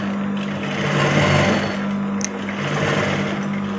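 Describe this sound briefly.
Juki industrial lockstitch sewing machine stitching through net fabric in four short runs, with its motor humming steadily between them. Two sharp clicks fall between the runs.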